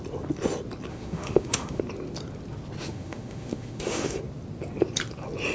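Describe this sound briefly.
A man biting and chewing roast chicken.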